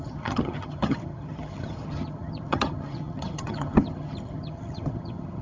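A few scattered knocks, the sharpest about three and a half seconds in, over a steady low wind rumble, while a bird gives a run of short falling chirps in the background.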